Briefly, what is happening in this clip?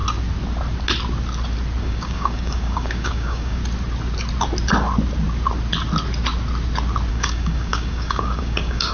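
Close-miked mouth sounds of chewing soft chicken: irregular wet clicks and smacks, a few louder than the rest, over a faint steady low hum.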